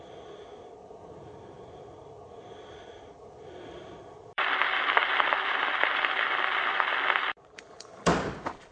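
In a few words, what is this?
door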